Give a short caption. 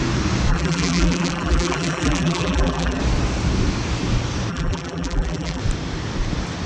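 Steady rain and wind noise on the microphone over city traffic on wet roads.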